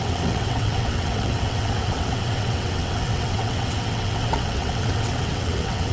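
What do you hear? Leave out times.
Steady room tone: a low electrical hum under even hiss.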